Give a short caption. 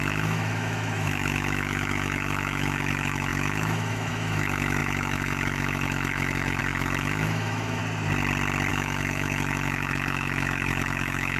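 Mahindra 275 DI tractor's diesel engine running hard under heavy load, straining to climb a muddy cut with a loaded trolley.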